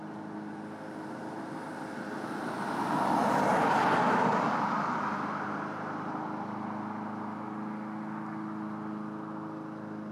Moss Lane
grass cutting machine, cars, birds, bicycle